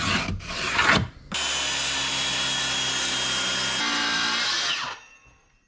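A pencil scratches along the edge of a wooden template onto a mahogany board for about a second and a half. Then a handheld circular saw runs steadily for about three and a half seconds, cutting the board, its tone changing once near the end before it quickly winds down.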